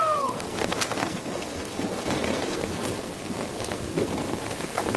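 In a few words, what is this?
rain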